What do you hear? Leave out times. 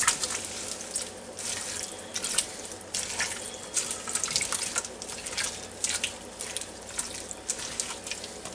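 A silicone spatula stirring chopped vegetables, chicken and broth in a pressure cooker's inner pot: wet, sloshing stirring with irregular light scrapes and clicks against the pot.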